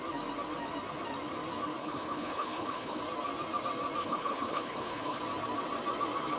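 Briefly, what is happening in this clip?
Electric motor and gear drivetrain of an Axial SCX10 Honcho RC crawler whining steadily under load as it grinds up a sand slope, the whine wavering in pitch and slowly growing louder.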